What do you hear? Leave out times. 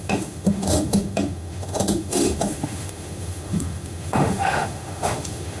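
Large metal tailoring shears snipping through fabric, cutting away the excess along a stitched seam: irregular short snips and metallic clicks.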